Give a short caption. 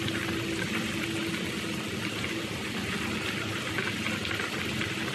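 Pot of pork bone and vegetable soup at a rolling boil: steady bubbling with many small pops.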